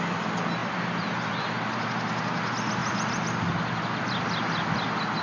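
Songbirds chirping and trilling in quick high bursts, several runs scattered through, over a faint steady low hum.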